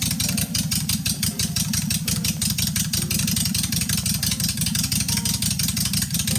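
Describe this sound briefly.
Honda Shadow Ace V-twin motorcycle engine running steadily near idle. It is fed by a custom single carburetor whose new main and idle jets are being tuned.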